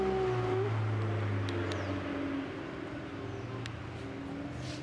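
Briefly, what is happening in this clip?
Motor vehicle engine running, its pitch shifting in steps.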